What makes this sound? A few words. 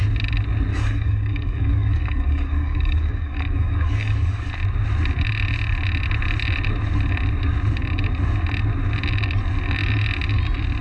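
wind noise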